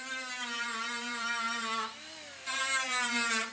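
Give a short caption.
Cordless die grinder with a small abrasive disc running against thin sheet steel, stripping paint.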